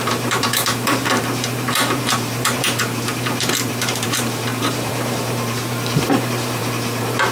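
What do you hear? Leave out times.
Small irregular clicks and ticks of the side-panel screws being put back in and turned at the rear of a Dell Inspiron 3668 desktop case.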